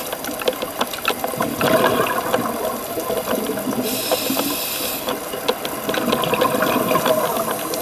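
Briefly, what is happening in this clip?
Scuba diver breathing through a regulator, heard underwater.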